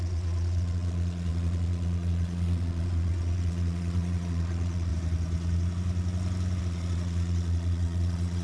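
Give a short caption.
Engine of a heavily modified Volvo TP21 'Sugga' 4x4 mired in deep mud.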